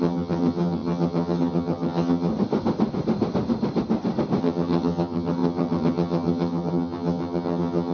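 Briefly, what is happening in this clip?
BR Standard Class 4 2-6-4T steam tank locomotive working hard with its train: a steady rapid beat of exhaust and running gear mixed with wheel-on-rail noise, heard close up from the carriage behind it.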